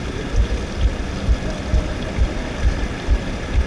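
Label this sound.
thuds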